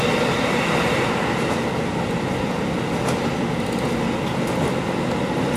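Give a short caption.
Inside a KiHa 40 diesel railcar under way: a steady rumble of engine and wheels on rail, with light rail-joint clicks.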